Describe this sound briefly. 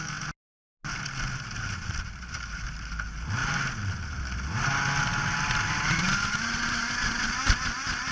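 Small two-stroke engine of a radio-controlled car running at high revs, dropping in revs several times and climbing back as the throttle is eased and opened.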